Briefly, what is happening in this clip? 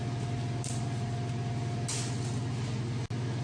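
Steady low hum with a faint steady higher tone over it, and scattered light taps and clicks of vegetables being handled on a plastic cutting board.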